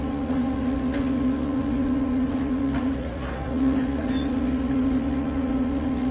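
Fishing boat's machinery running with a loud, steady low hum with overtones, while the winch hoists a large swordfish. The hum dips briefly about three seconds in.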